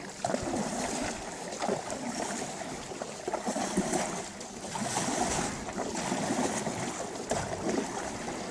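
Wooden paddles stroking and splashing through river water as a wooden boat is paddled hard, with a few sharp knocks among the strokes.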